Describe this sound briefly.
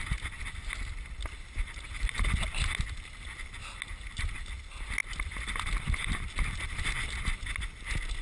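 Downhill mountain bike descending a steep, muddy forest track.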